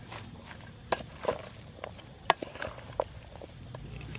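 Wooden spoon tossing a sea snail and mango salad in a stainless steel bowl: a handful of sharp, irregular knocks and clicks as the spoon strikes the bowl and the snail shells knock together.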